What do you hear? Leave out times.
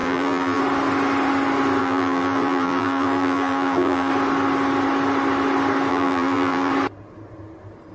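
Induction cooktop running with a steady electrical hum and cooling-fan whir.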